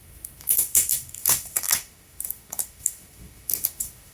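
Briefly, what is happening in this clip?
Clear protective plastic film being picked at with a fingernail and peeled off a laptop power adapter's plastic case.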